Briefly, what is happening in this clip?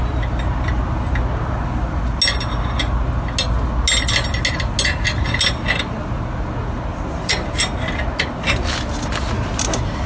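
Scattered metallic clicks and clinks of a wrench and hand tools working on a truck's rear suspension bolts, coming in short clusters over a low steady rumble.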